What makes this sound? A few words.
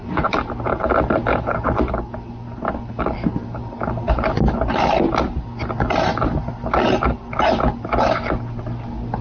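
ratchet wrench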